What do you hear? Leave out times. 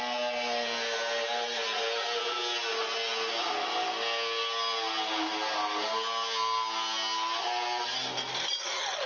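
Handheld cut-off tool running with its abrasive wheel cutting sheet-steel firewall, a steady high whine with hiss, the pitch wavering slightly as it cuts.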